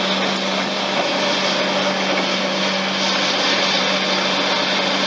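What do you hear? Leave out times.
Caterpillar D6T bulldozer's diesel engine running under work while it moves through mud.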